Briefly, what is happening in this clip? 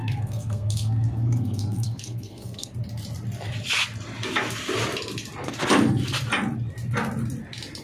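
Hands working a pipe and cloth against a sheet-metal door.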